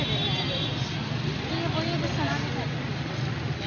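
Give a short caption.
Busy street crowd: many voices chattering over a steady low hum of traffic, with vehicle horns honking several times.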